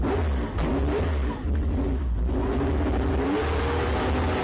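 A car engine revving hard, its pitch wavering up and down over a deep rumble, with a few brief breaks in the sound.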